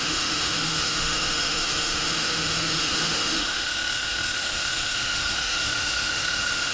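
Converted benchtop CNC mill side-milling aluminum stock with an end mill: the spindle motor whines steadily over the noise of the cut. A lower hum drops out about three and a half seconds in.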